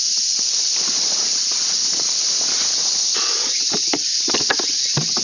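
Steady high-pitched chorus of cicadas. About three and a half seconds in, a handful of sharp clicks and knocks: the latches of a YETI hard cooler being undone and its lid lifted open.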